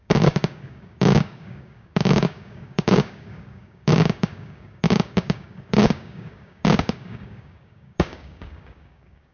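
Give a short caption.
Daytime aerial fireworks shells bursting in a run of sharp bangs, each trailing off in an echo. A few spaced bangs come first.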